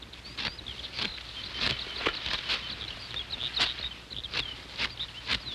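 Irregular crisp strokes of dry rice stalks being cut and rustled by hand at harvest, about one or two a second, with short high chirps over a steady outdoor haze.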